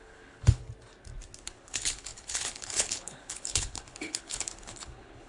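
Foil trading-card pack wrapper crinkling and cards being handled: a run of quick crackles and clicks, with one sharp knock under a second in.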